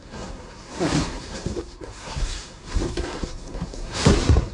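Large cardboard wardrobe box being shifted and handled: irregular cardboard rubbing and rustling, with the loudest scrape near the end.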